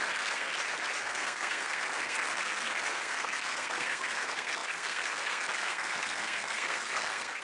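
Audience applauding steadily, the many claps merging into one dense patter that eases slightly near the end.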